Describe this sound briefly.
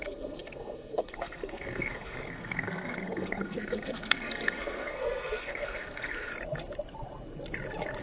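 River current heard underwater: a steady rushing of water.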